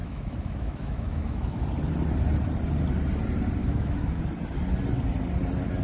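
A motor vehicle's engine running, a low rumble that grows louder from about one and a half seconds in as it draws near.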